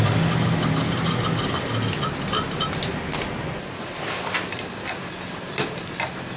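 A screwdriver working small screws on cast-iron parts of a 1927 South Bend lathe: scattered light metal clicks and ticks, the loudest about five and a half seconds in. A low hum in the first half fades out by about three and a half seconds in.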